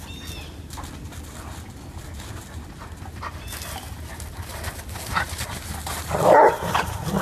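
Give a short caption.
Two dogs, a German Shepherd and a Rottweiler, playing together: scattered soft dog noises.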